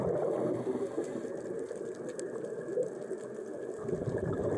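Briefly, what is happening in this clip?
Scuba diver's regulator underwater.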